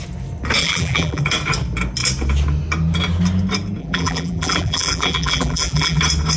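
Steel eye nuts and washers clinking and rattling as they are spun by hand onto bolts through the bike rack's steel channels: a quick, uneven run of small metallic ticks that starts about half a second in.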